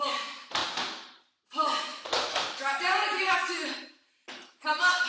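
A woman's voice in five short voiced bursts, with a few sharp knocks among them.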